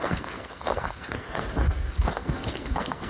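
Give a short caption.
Footsteps on a dry, sandy dirt track: two or more people walking, their steps coming as faint, irregular scuffs and crunches.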